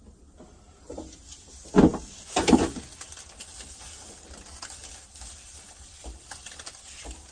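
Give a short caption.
Dishes, pans and utensils being handled at a small kitchen counter: irregular clunks and clatters, several of them sharp and loud.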